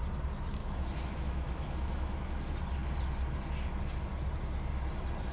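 A lorry's diesel engine running steadily at low revs, heard from inside the cab as the truck manoeuvres slowly.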